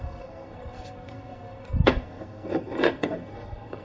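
Scissors snipping frayed threads off the raw edge of a sewn fabric seam: a sharp snip about halfway through, then a few quick snips close together.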